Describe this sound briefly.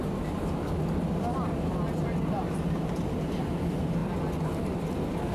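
Airbus A319's twin jet engines running at taxi power, heard from inside the passenger cabin as a steady low hum.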